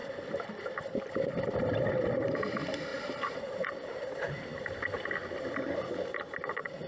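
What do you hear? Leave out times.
Scuba regulator breathing heard underwater.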